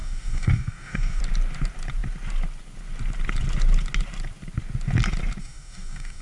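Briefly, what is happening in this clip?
Banshee Legend downhill mountain bike descending a dirt trail, heard through a GoPro Hero3: a steady low wind rumble on the microphone under frequent sharp clicks and knocks from the bike's chain and suspension over roots and bumps.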